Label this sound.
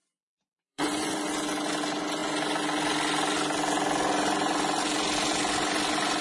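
scroll saw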